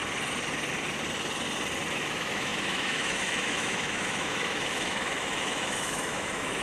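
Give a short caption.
Steady jet roar from a Boeing 747-400 freighter's four turbofan engines at takeoff power as the aircraft climbs away.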